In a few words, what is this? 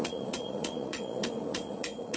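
hammer on anvil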